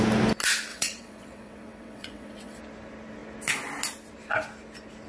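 Zippo butane torch lighter insert hissing with its jet flame, which cuts off with two sharp clicks about half a second in. Later come a few short metal clicks and clinks from the lighter cases as they are handled.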